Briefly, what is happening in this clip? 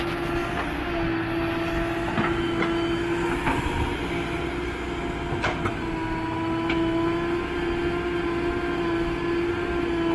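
JCB 3DX backhoe loader's diesel engine running under load while the backhoe bucket digs into soil.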